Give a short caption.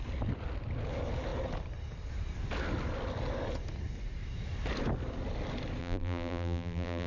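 Wind rushing over the camera microphone and a mountain bike's tyres running fast over a dry dirt trail.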